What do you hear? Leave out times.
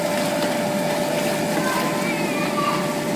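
A steady machine drone with a constant whining tone, unchanging throughout.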